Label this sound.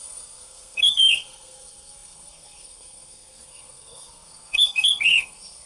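bulbul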